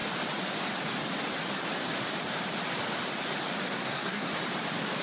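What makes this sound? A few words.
rushing water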